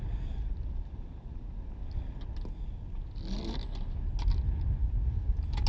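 Steady low outdoor rumble, with a brief scrape about halfway through and a couple of sharp clicks, one just after it and one near the end, as someone clambers over a fallen pine trunk lying across loaded rafts.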